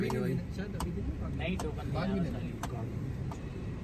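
Low steady rumble of a car driving slowly, heard from inside the cabin, with people talking in the car and sharp clicks about once a second.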